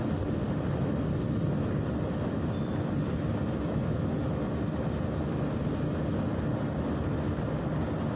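Steady rush of wind over the microphone of a moving motorcycle at highway speed, with the bike's engine running underneath at a constant pace.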